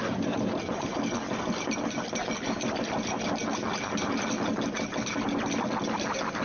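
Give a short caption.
Chemistry-lab glass apparatus bubbling and rattling fast and loudly as it gives off smoke.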